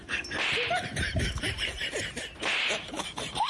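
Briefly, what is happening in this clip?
Four loud, short, sharp hits.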